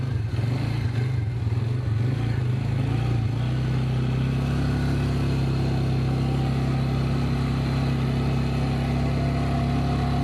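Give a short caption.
Small ATV's engine being ridden.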